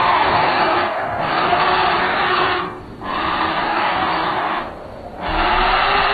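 Common starling nestlings begging from inside a wooden nest box at feeding time: a rasping chorus in repeated bursts of one to two seconds with short breaks between.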